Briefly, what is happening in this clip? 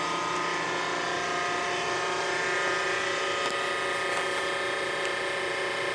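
Enerpac electric hydraulic power unit of a Parker 83C-001 hose crimper running steadily, a mechanical drone with several constant tones.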